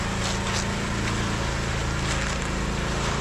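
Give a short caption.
Small engine of a motorized concrete buggy running steadily.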